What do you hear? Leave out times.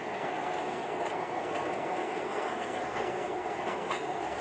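Freight train rolling past.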